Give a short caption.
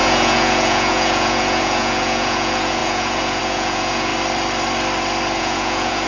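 Airbrush hiss.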